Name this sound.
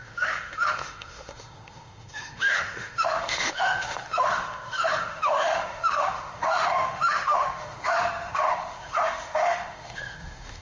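hound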